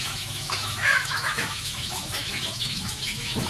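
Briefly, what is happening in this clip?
Metal spoon stirring a thin sauce in a ceramic bowl.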